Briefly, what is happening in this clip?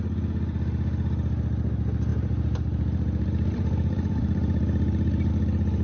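Lifted lawn tractor's engine running steadily under way on a dirt trail.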